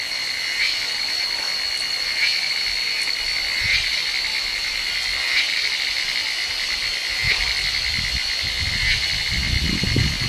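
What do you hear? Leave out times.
Steady high-pitched chorus of insects in the trees.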